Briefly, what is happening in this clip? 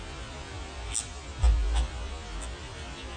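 Sharp, irregularly spaced clicks of a white-backed woodpecker's bill striking rotten birch wood, about eight in all, over a steady low hum, with a few dull low thuds between them.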